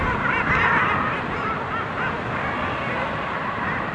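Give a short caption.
Common guillemot colony calling.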